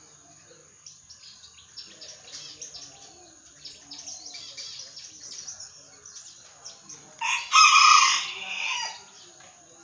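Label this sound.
rooster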